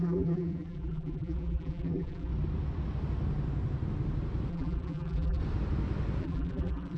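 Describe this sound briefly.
Suzuki SV650's 645 cc 90-degree V-twin running through an SC-Project slip-on exhaust as the bike rides at speed.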